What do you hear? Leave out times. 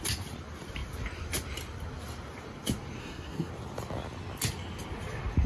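Metal garden fork jabbed repeatedly into garden soil.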